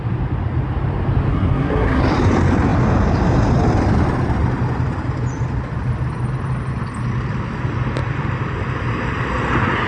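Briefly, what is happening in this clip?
A single-deck diesel bus passing close by and pulling away.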